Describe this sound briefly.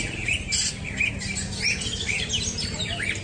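Many caged songbirds chirping and twittering at once: a dense run of short, quick, overlapping notes, some sweeping up or down in pitch. A low steady hum runs underneath.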